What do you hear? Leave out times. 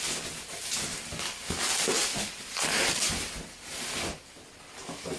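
Plastic bags and bubble wrap rustling and crinkling as boxed dolls are handled and lifted out of a cardboard packing box, in a few louder swells.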